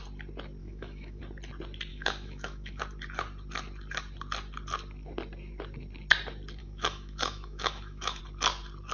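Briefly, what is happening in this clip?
Close-miked mukbang chewing of crisp fried samosas and raw green chillies.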